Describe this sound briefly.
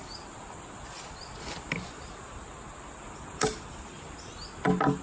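Small axe chopping into a branch laid on a wooden stump.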